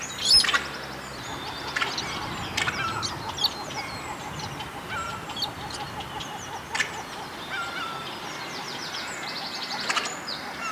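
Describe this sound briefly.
White-browed crake calling.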